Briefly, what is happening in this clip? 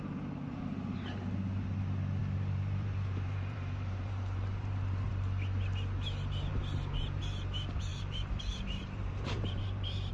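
A tractor engine running steadily.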